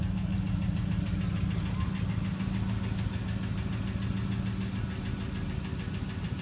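Ford F-150 pickup truck's engine idling steadily, a low even hum with a fast regular ticking over it.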